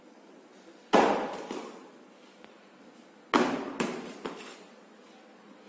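Cardboard carton holding a glass-cover wall pack light, packed in pearl cotton, dropped from about two metres onto a hard floor in a packaging drop test, landing with a loud thud twice: about a second in and again about three and a half seconds in, the second landing followed by a few smaller knocks.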